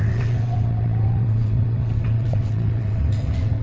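A steady low hum with a rumble beneath it, and a couple of faint clicks.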